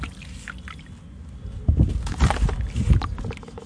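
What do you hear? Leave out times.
Soft sand-cement chunks crumbled by hand over a tub of water: irregular crunching crackles as the chunks break, with the loose sand splashing into the water and water sloshing around the hands.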